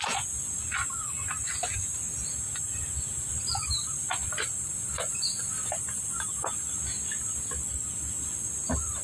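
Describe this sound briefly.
Steady high-pitched drone of insects, with scattered short, sharp clicks and knocks.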